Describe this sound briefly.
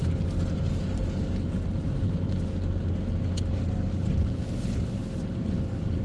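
Steady low rumble of a car's engine and road noise, heard from inside the cabin as the car creeps along in slow traffic, with a faint steady hum.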